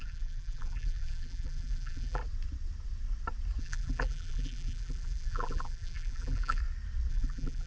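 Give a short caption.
Water splashing and sloshing in irregular bursts over a steady low rumble.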